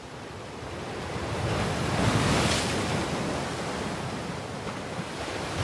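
Rushing water like a surging wave: a wash of noise that swells to a peak about two seconds in, then eases to a steadier, softer wash.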